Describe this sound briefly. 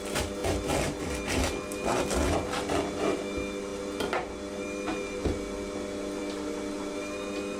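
Serrated bread knife sawing through a crusty sourdough loaf in several bouts of crackly strokes, with the crust crunching. Under it runs the steady hum of a home electric mixer motor kneading bread dough.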